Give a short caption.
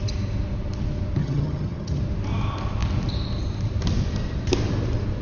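A futsal game on a wooden sports-hall floor: scattered sharp kicks of the ball and short squeaks of sneakers over a steady low hum.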